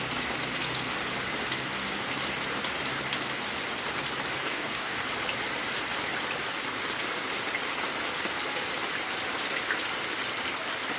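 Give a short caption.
Heavy rain falling steadily onto brown floodwater.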